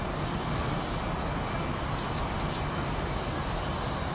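Blue Angels F/A-18 Hornet's jet engines running as it taxis: loud, steady jet noise with a thin high whine over it.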